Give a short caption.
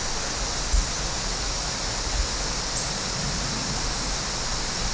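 Steady woodland ambience: an even, continuous hiss that is strongest high up, with no distinct events beyond a few faint low bumps.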